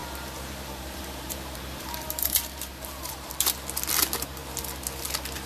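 Crinkling foil wrapper of a Pokémon booster pack being handled and torn open, a few sharp rustles around the middle, over a steady low hum.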